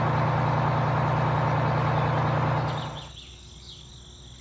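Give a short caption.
Steady truck engine running.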